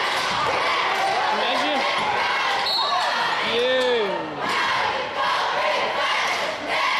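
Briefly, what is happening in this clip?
Basketball game sounds in a large echoing gymnasium: a ball bouncing on the hardwood court, sneakers squeaking, and players and spectators calling out. It runs on without a break.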